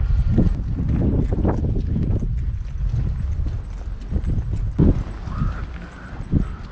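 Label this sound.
footsteps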